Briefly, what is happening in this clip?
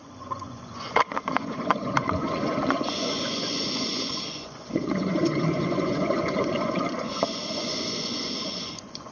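Scuba diver breathing through a demand regulator.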